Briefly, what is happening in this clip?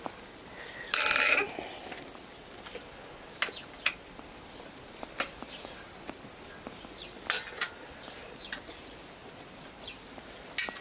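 Scattered metallic clinks and knocks of a hand tool on a motorcycle's fork yoke and clamp fittings.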